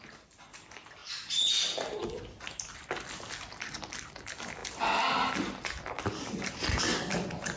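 Short animal calls: a brief high-pitched one about one and a half seconds in and a longer one about five seconds in. Faint clicks and rustles run in between, and there is a sharp tap near the end.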